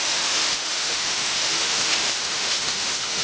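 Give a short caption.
Heavy thunderstorm downpour falling steadily through the hanging foliage of a weeping tree.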